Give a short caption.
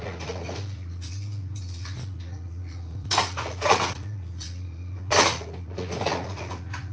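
Kitchen clatter of pans and utensils while cooking: scattered sharp knocks and scrapes.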